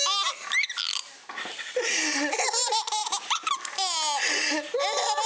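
Baby laughing in several bouts of pitched, breathy laughs, with a short lull about one and a half seconds in.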